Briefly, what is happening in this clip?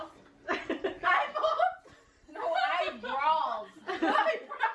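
Women's voices chuckling and laughing, with bits of unclear talk.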